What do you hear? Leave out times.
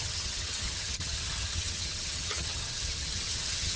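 Battered pork ribs deep-frying in a steel fryer of hot oil, a steady sizzling and bubbling with a low rumble underneath.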